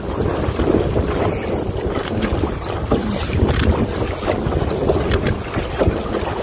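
Motorized kayak under way on open water, with heavy wind noise on the microphone.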